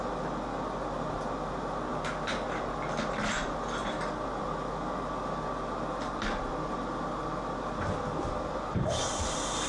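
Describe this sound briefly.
A few light knocks and clunks as a toilet lid and seat are handled.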